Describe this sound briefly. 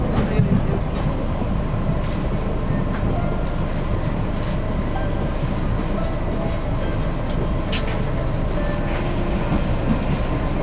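Steady running noise of a Cercanías commuter train heard from inside the carriage: wheels on the rails at speed, with a couple of brief sharp clicks.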